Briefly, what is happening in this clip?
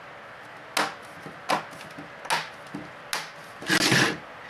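Plastic latch clips of a laptop display lid snapping loose one after another as the lid halves are pried apart.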